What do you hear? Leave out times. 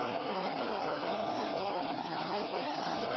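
Steady, loud rushing of wind buffeting the microphone, mixed with the wash of surf on an open beach.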